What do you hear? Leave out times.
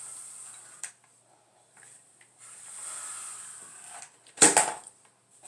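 Hair rustling as a flat iron is slid down a section of hair, in two stretches.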